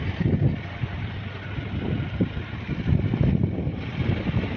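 Wind buffeting a phone microphone held out by a rider on a moving motorcycle, in irregular gusts, over the steady rush of the ride.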